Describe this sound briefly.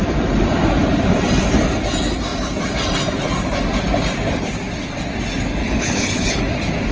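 Long freight train rolling by, a steady rumble of wagons on the rails with brief high wheel squeals.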